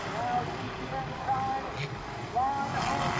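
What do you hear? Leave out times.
A field of Street Stock race cars running laps on a paved oval, their engines droning throughout.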